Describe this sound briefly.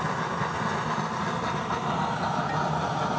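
Homemade used-oil stove burner with a no-weld coupling-reducer nozzle burning strongly: a loud, steady rushing flame noise with a low rumble underneath.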